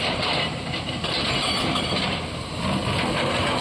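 SANY SY225 excavator's diesel engine running steadily as the machine works its bucket through quarry rock.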